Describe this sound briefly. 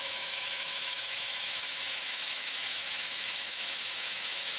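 Squid, carrot and onion sizzling steadily as they stir-fry in a hot pan.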